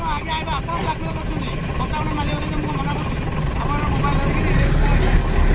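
Wind rumbling on the phone's microphone, growing louder toward the end, with faint voices talking at a distance.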